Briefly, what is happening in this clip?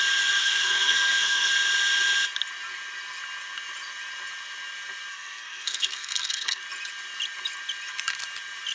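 Kitchen work sounds: metal utensils clinking, knocking and scraping against pots and dishes, in scattered clusters over a faint steady hum.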